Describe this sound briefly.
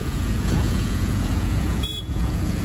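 Riding in a vehicle through wet traffic: a loud, steady rumble of engine and road noise.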